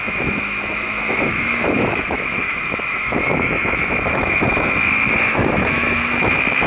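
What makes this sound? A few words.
motorcycle engine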